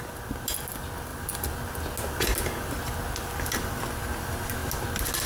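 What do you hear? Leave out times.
Scattered small metallic clicks and taps from a 10-pin dimple-lock half cylinder being handled in a vise, as the picked plug is worked back toward the locked position.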